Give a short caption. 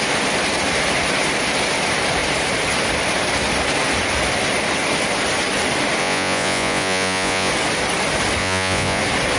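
Heavy rain falling steadily: an even, unbroken hiss.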